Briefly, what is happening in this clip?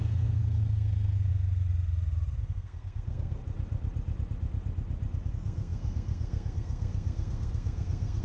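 Suzuki motorcycle engine running.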